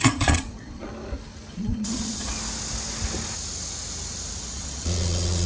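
A few sharp clicks near the start, then a steady high-pitched insect chorus of crickets or similar. About four and a half seconds in, a low steady hum joins it.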